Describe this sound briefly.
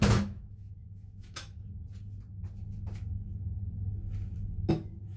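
Kitchen clatter: plates and cutlery clinking and knocking in scattered short clicks and rattles while a table is set, over a steady low hum.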